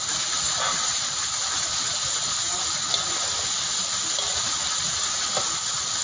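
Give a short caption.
Flour-battered squid deep-frying in hot oil in an aluminium wok: a steady sizzle, with a few faint clicks as metal tongs turn the pieces against the wok.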